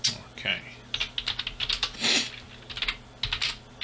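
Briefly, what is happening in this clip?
Typing on a computer keyboard: short bursts of quick keystrokes with brief pauses between them.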